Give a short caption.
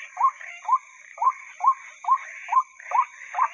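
White-breasted waterhen (ruak-ruak) call played as a lure through an amplifier and horn loudspeaker.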